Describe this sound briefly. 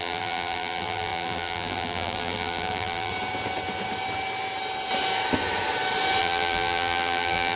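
Electric mixer beating flour into a creamed butter and egg-white cookie batter.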